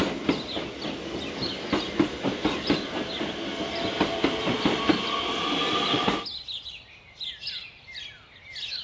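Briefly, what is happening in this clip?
ScotRail Class 385 electric train passing along the platform: a steady electric motor whine with the wheels clattering over the rails.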